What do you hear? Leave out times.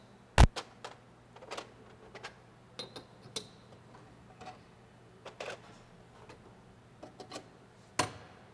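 Steel tool holders and cutters handled on a wooden workbench: scattered clinks and knocks.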